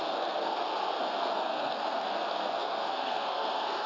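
Football stadium crowd: a steady din of many voices with no single voice standing out.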